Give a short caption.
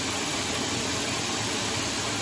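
Bathroom sink faucet running steadily, a stream of tap water splashing into the basin with an even hiss.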